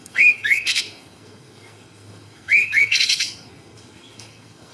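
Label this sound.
leafbird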